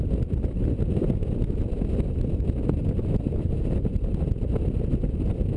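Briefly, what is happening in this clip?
Honda Gold Wing motorcycle riding at road speed, heard from a bike-mounted camera: a steady, low rush of wind over the microphone with engine and road noise blended in.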